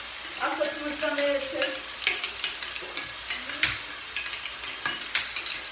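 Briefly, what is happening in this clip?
Knife slicing raw potatoes on a wooden cutting board: irregular knocks of the blade on the board with a wet cutting texture. A pitched, voice-like sound comes and goes in the background.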